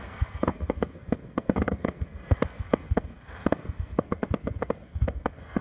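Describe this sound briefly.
Aerial fireworks display.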